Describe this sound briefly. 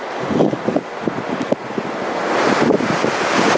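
Wind buffeting the microphone in uneven gusts, rising and falling all the while.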